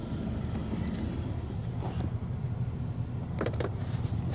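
Steady low rumble of engine and road noise inside a moving car's cabin, with a few sharp clicks near the end.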